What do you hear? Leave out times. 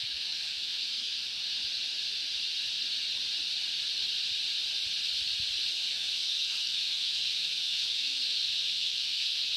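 Cicadas chorusing in rainforest trees: a continuous, steady high-pitched drone.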